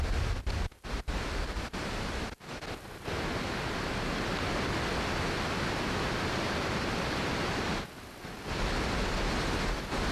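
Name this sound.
background noise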